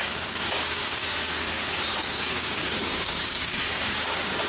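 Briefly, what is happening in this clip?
Canister vacuum cleaner running steadily, its steel wand sucking up small crumbs from a laminate floor, with scattered clicks and rattles as bits hit the tube.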